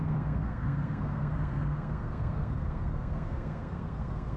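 Low, steady rumble of car engines and street traffic, a little louder in the first couple of seconds.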